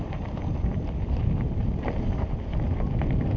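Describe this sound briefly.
Wind rumbling over a helmet-mounted camera's microphone while riding a mountain bike along a dirt trail, rising and falling with speed. Scattered small clicks and rattles come from the bike and tyres on the rough ground.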